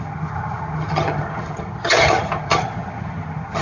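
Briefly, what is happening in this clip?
Tools and parts being handled during hands-on work: irregular sharp knocks and clunks of varying loudness over a steady low hum.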